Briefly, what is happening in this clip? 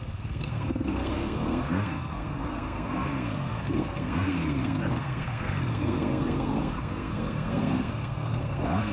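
Enduro motorcycle engines revving hard, their pitch rising and falling again and again with throttle and gear changes, in repeated loud surges.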